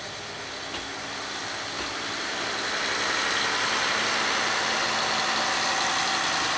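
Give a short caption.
KiHa 40 diesel railcar pulling away.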